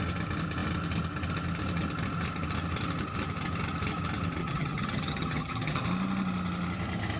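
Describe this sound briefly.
Twin-turbocharged engine of a 1971 Chevrolet Impala idling steadily.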